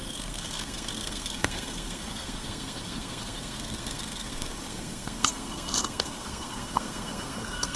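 Rokinon 50mm f/1.4 AF lens's autofocus motor working close to a lavalier mic: a faint high whine that shifts pitch partway through, with a few sharp clicks, over steady hiss. The focus drive is noisy enough to be recorded in video.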